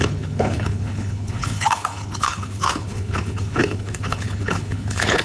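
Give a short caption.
Hard clear ice balls bitten and chewed close to the microphone: a long run of sharp cracks and crunches in quick succession.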